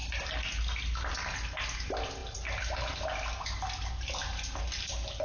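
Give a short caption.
Water dripping in a cave.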